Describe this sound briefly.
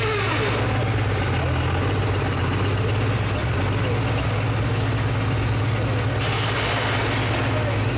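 Diesel pulling pickup's engine running steadily at low revs, a deep, loud drone with a high wavering whistle riding over it, as the truck rolls slowly.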